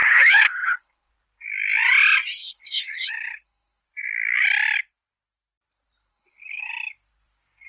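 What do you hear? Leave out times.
Grey noddy (grey ternlet, Anous albivitta) calling: a longer call with a rising sweep opens.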